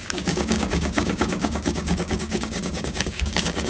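Coloured pencil scribbled quickly back and forth on thin paper over patterned tape, pressed hard to bring the pattern through in a rubbing: a faint, rapid scratching of many short strokes.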